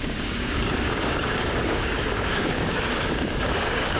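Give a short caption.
Wind buffeting the microphone as a mountain bike rides fast down a downhill trail, with tyre rumble and the bike rattling and knocking over bumps.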